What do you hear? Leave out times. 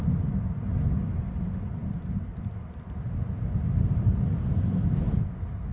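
Wind buffeting an outdoor nest-cam microphone.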